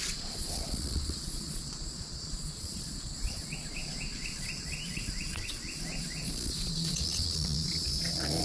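Insects droning steadily at a high pitch, with a run of short repeated chirps, about four a second, for a few seconds near the middle, and a few faint clicks.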